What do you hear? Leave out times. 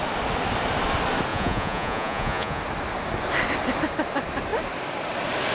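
Ocean surf breaking and washing up the beach, with wind buffeting the microphone.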